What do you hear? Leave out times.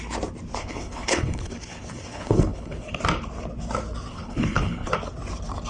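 Small cardboard product box being opened by hand: irregular short scrapes, rubs and clicks of the cardboard flaps and paper insert.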